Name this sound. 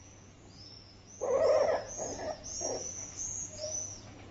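fox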